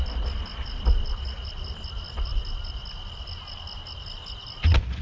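Insects trilling steadily, a continuous high trill with a second pulsing chirp above it, with a dull thump about a second in. Near the end, a large aerial firework shell bursts with a loud boom.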